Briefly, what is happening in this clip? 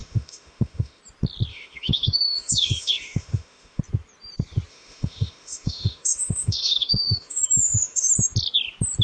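Added soundtrack: a steady, evenly spaced low pulse like a heartbeat, with bursts of high bird chirping and twittering that come and go over it.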